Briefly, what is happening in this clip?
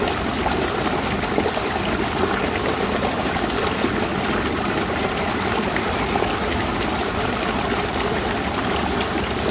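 Waterfall running steadily: an even, unbroken wash of falling water.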